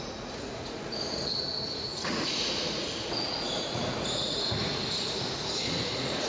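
Futsal play on an indoor court: high-pitched shoe squeaks on the floor and a sharp ball strike about two and a half seconds in, echoing in a large hall.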